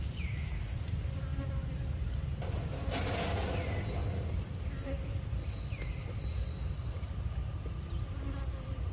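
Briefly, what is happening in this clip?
Insects droning steadily at one high pitch over a low outdoor rumble.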